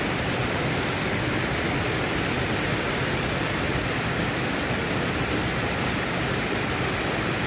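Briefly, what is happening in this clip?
Floodwater rushing across a street: a steady, even rushing hiss.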